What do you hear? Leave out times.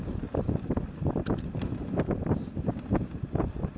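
Dog sled running over a packed snow trail, heard from inside the sled basket.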